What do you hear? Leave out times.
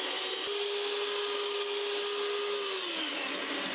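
Two electric mixers running at once: a KitchenAid stand mixer whipping egg whites on high speed and a handheld mixer beating egg yolks with sugar, giving a steady motor whine.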